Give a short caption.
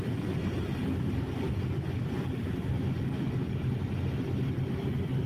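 Aircraft in flight heard from on board: a loud, steady engine drone with a constant low hum.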